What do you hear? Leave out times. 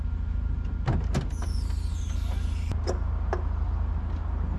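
Gear knocking and clinking as items are rummaged through in a truck's storage compartment: scattered sharp knocks and clicks.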